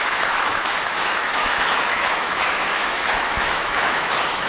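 Congregation applauding: many people clapping steadily together.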